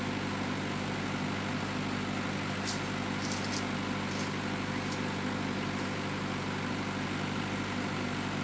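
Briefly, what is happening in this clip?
Engine of a small cab-over truck idling steadily, with no revving.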